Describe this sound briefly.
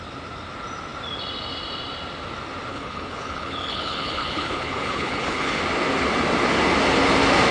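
DD51 diesel-hydraulic locomotive hauling a work train of long-rail flatcars through a station without stopping.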